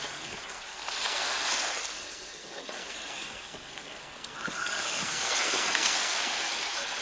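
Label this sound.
sea waves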